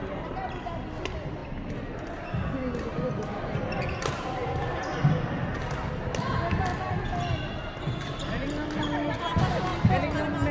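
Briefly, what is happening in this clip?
Badminton doubles rally: sharp strikes of rackets on the shuttlecock and footsteps thudding on the wooden court floor, in a large hall. Voices talk in the background throughout, and a few heavier thuds stand out along the way.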